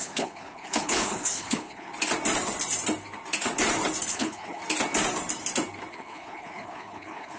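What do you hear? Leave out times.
Mechanical power press blanking spoons out of steel strip.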